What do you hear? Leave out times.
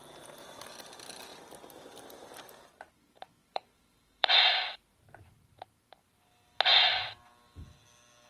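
Freshly serviced Lionel Pullmor open-frame motor running with a quiet, steady hum, its brushes and armature cleaned and its shaft oiled.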